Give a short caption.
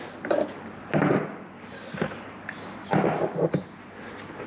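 Steel tractor link balls clunking against a metal jug as they are fished out of the diesel they have been soaking in: half a dozen sharp knocks, unevenly spaced, with quieter handling between.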